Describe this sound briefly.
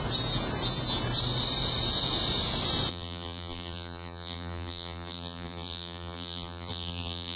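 A chorus of cicadas: a steady high-pitched drone.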